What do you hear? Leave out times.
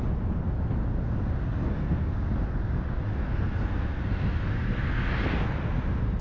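Steady road and wind noise from a car driving along, with other vehicles swooshing past several times.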